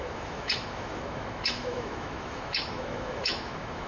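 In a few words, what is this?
woodpecker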